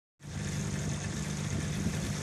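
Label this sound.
boat engine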